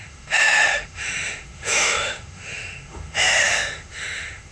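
A man panting hard, with deep rasping breaths in and out: he is out of breath after riding a bicycle up a steep hill again and again.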